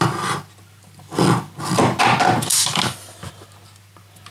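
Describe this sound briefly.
Hands handling a metal network faceplate and its cables: rubbing and clunking in several short bursts.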